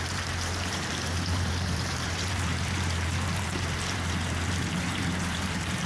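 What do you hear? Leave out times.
Steady rain falling on a gravel yard and garden plants: an even hiss with scattered drop taps.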